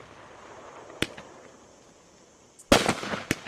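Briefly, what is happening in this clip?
Aerial firework shells fired from a mortar rack.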